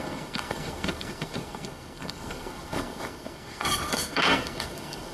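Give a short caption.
Cardboard lens box being handled and opened: small taps and rustles of card.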